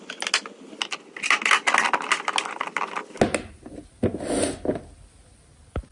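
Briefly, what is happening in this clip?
Irregular small clicks, taps and rustling from objects being handled, with some tearing and crinkling sounds.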